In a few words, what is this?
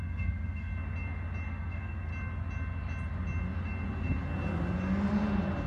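commuter train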